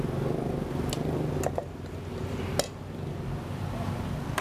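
A spoon clinking a few times against a stainless steel mixing bowl as a spicy salad is mixed, short sharp clinks spread across a steady low background hum.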